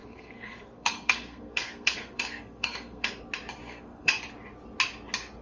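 A metal spoon clinking and scraping against a glass mixing bowl as frosting is scooped out: a run of sharp clinks, about two or three a second, starting about half a second in and stopping near the end.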